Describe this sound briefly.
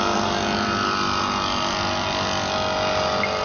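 Propeller motor of a radio-controlled pterosaur model aircraft running up for takeoff.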